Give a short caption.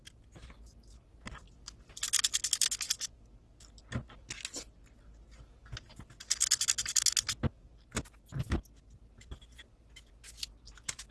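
Hand screwdriver turning small screws into an RC truck's chassis: several short bursts of rapid fine clicking and scraping, with scattered clicks and knocks of small parts being handled between them.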